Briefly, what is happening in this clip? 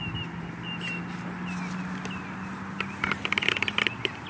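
A small bird chirping in short repeated notes.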